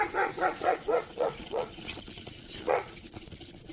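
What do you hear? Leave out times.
Thin stream of water trickling from an outdoor brass tap, running into a plastic bottle.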